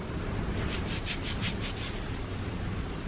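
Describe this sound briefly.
Fingertips rubbing a liquid herbal shampoo into damp hair and scalp.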